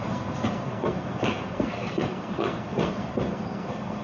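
Footsteps of someone in rubber boots walking across a lawn: about eight evenly paced footfalls, a little over two a second.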